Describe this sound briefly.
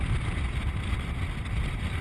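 Steady rushing noise of a land sailer moving across a dry lake bed: wind buffeting the camera's microphone over the running sound of the craft.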